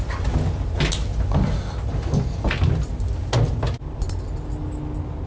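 Ship's passenger lift being entered and ridden: a string of clicks, knocks and clinks over a low rumble, a sharper knock about four seconds in, then a low steady hum.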